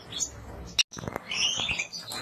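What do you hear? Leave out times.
A flock of European goldfinches twittering and chirping, many quick high notes overlapping in bursts with short lulls between.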